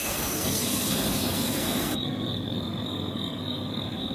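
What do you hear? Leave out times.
Double-stack intermodal freight train rolling past close by, its cars and wheels making a loud, continuous rail noise.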